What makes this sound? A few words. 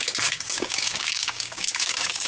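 toy wrapper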